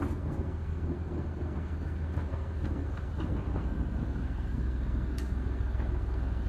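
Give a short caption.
Vintage GE diesel switcher locomotive's engine running steadily as it moves slowly past close by, with a few sharp clicks from the wheels on the rails.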